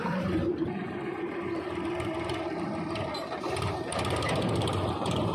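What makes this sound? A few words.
tractor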